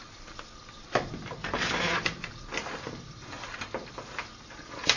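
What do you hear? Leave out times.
Water running and splashing in two short bursts, with scattered light knocks and clicks.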